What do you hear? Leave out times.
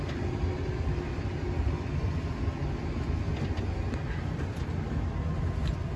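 Tractor engine running steadily, heard from inside the cab as it drives with a round bale on the front loader: a dense low rumble, with a few faint light clicks over it.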